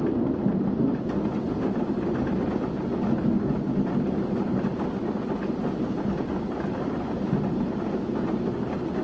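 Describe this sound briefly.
Heavy rain falling in strong, gusty wind: a steady, low rushing noise.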